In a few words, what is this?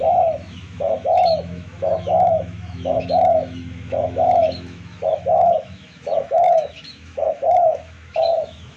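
dove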